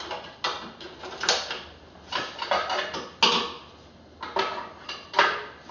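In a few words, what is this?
wheelchair frame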